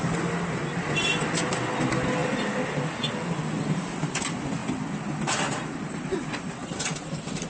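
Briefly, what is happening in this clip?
Loose metal motorcycle parts clinking and clattering as they are handled and set down in a metal parts tray.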